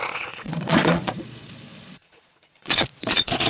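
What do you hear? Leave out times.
A run of short cooking and handling sounds cut together.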